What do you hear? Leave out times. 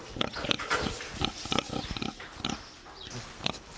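Pot-bellied pig snuffling and rooting at close range, with irregular short snorts and clicks.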